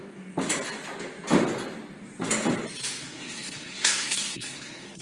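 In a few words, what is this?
gym equipment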